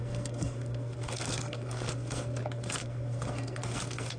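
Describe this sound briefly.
Plastic comic-book bags crinkling as fingers flip quickly through bagged-and-boarded comics packed in a cardboard box: a continuous run of short rustles and clicks.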